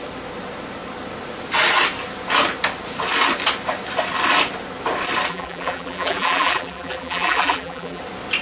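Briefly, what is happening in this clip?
A wine taster slurping air through a mouthful of white wine to aerate it.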